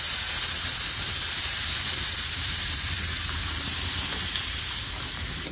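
Air hissing steadily out of a bicycle tire's inner tube through the valve, held open with a screwdriver tip. The hiss slowly fades as the tube goes flat and stops just before the end.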